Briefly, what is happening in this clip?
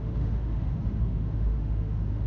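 A 1955 Morris Minor's four-cylinder engine and road noise, heard from inside the cabin while cruising at road speed.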